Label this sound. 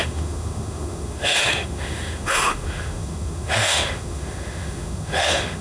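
breathing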